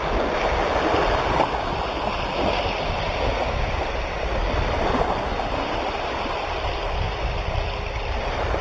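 Small sea waves breaking and washing up a sandy shore in swells, with wind buffeting the microphone.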